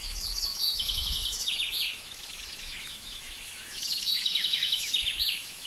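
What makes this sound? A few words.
songbird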